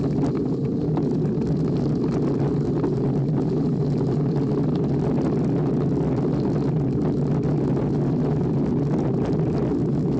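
Steady, loud rumble of a bicycle ridden along a gravel path: tyres on the gravel and wind on the microphone, with no breaks.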